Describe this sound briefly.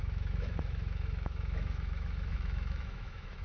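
Massey Ferguson 9500 tractor engine running under load while driving a KS straw reaper that chops stubble into tooodi, a steady heavy rumble with machine clatter and a few sharp clicks.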